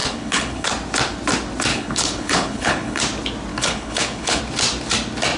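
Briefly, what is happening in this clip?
A tarot deck being shuffled by hand, overhand.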